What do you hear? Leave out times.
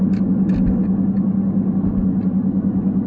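Steady drone of a vehicle driving on a paved road, heard from inside the cab.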